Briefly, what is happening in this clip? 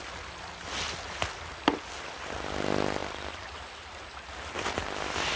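Steady rushing of a fast-flowing river.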